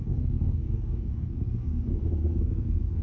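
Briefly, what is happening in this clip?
Distant rocket launch rumble: a deep, rough, uneven rumble that swells and fades.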